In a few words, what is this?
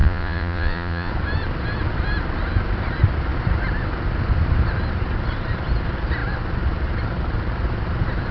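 birds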